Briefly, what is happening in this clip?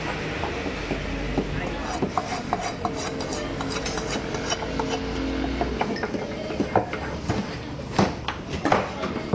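Large fish-cutting knife chopping through barramundi (koduva) pieces on a wooden chopping block.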